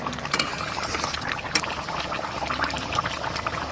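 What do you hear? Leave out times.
Duck and papaya curry simmering and bubbling in a metal wok while a metal spatula stirs it.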